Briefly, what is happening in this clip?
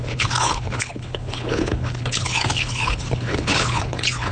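Freezer frost being bitten and chewed close to the microphone: many irregular crisp crunches, over a steady low hum.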